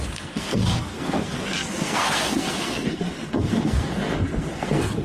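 Sounds aboard a small boat at sea: one loud knock at the very start, then scattered lighter knocks and rustles over a soft wash of wind and water.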